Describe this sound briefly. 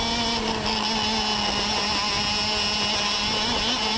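Two-stroke Parilla kart engine at racing speed, heard on-board.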